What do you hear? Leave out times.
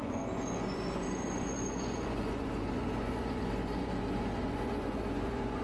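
2007 Orion VII diesel-electric hybrid city bus passing and pulling in to a stop over street traffic.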